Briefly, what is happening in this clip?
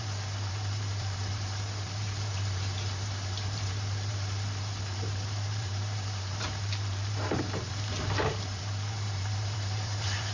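Steady low hum of a kitchen appliance running.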